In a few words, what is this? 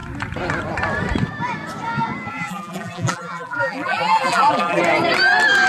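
baseball bat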